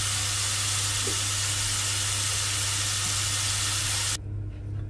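Potato strips frying in hot oil in a pan, a steady sizzle that cuts off suddenly near the end.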